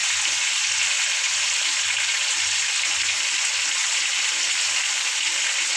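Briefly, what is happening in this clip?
Marinated chicken pieces sizzling steadily in hot oil in a nonstick kadai on high heat, an even frying hiss.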